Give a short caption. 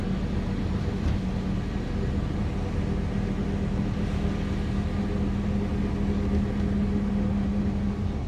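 City bus driving, heard from inside the passenger cabin.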